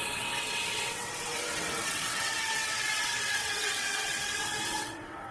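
Circular saw of a vintage belt-driven, steam-powered sawmill cutting timber: a loud, dense hiss with steady whining tones. The hiss cuts off suddenly near the end, leaving quieter, lower machinery running.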